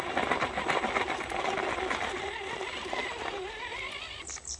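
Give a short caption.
Axial Wraith RC rock racer's electric motor and drivetrain whining as it crawls, with its tyres crunching over loose dirt and stones.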